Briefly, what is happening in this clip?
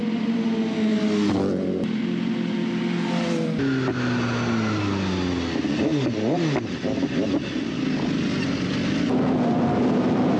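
BMW S1000RR inline-four sport bike engine revving, its pitch falling off again and again as it shifts and slows.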